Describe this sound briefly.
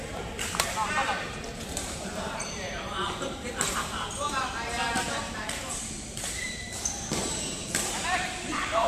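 Badminton rackets striking a shuttlecock during a doubles rally: sharp cracks at irregular intervals, ringing in a large hall, with people's voices talking and calling out at times.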